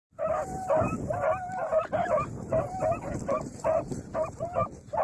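A dog barking over and over in a quick run of short yelps mixed with longer drawn-out baying notes, about two to three a second.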